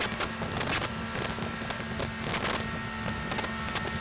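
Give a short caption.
Speedboat's 150 hp outboard motor running steadily at speed, mixed with heavy wind buffeting on the microphone and the rush of water in the wake.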